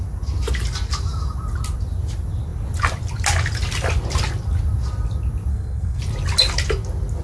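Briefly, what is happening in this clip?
Water splashing and dripping in a metal basin as a baby monkey is bathed by hand, with irregular louder splashes.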